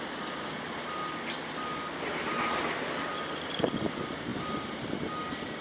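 A vehicle's reversing alarm beeping steadily, a little more than one beep a second, over the low rumble of machinery. A short clatter about four seconds in.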